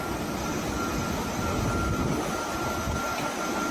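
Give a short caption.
Steady running noise of an HDPE plastic profile extrusion line.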